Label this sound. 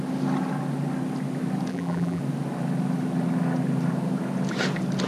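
boat engine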